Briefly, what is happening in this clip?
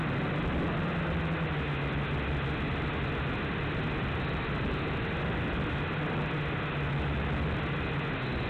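Micro quadcopter's electric motors and propellers buzzing loudly, their pitch drifting up and down with throttle changes over a dense rushing noise, heard through the quad's own onboard camera.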